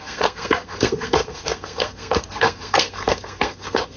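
Hands mixing and rubbing masala spice coating into raw fish pieces, a steady rhythm of about three short strokes a second.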